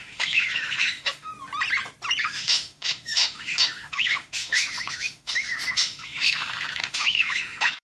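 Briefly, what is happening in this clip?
Budgerigar chattering and warbling: a quick, jumbled run of squawks, chirps and trills.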